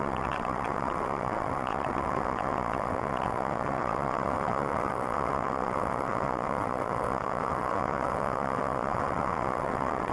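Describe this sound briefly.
Steady rushing of a rocky brook running over rapids, with a few light clicks through it.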